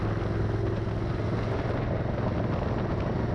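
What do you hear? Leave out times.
Suzuki Intruder 1400's V-twin engine running at a steady pitch while the motorcycle is being ridden at an even speed.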